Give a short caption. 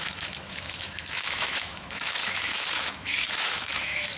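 Clear plastic bag crinkling in the hands as it is worked down over a leafy citrus branch, mixed with the rustle of the leaves. It comes in irregular crinkles, some sharper and louder than others.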